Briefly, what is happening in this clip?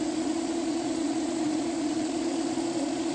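Paint booth ventilation fan running with a steady, even hum.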